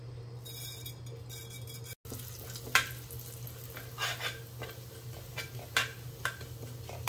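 Cumin seeds frying in hot oil in a small kadhai with a faint sizzle, while a steel spoon stirs them, scraping and clicking against the pan several times from about three seconds in.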